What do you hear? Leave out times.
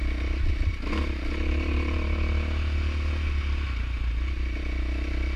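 Husqvarna enduro dirt bike engine running under way, its pitch rising and falling again and again as the throttle is worked, over a constant low rumble. Short clattering knocks come through as the bike rides over rocks.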